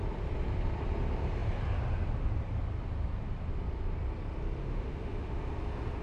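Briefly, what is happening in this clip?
Motorcycle engine running at low city speed with road and traffic noise, its note rising as it picks up speed a couple of times.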